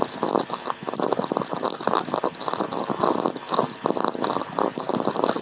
Pakalniai, Lithuania, atmospheric VLF
standing with VLF receiver on the ancient mound. distant lightnings....
Utenos apskritis, Lietuva, 23 June 2020, 14:20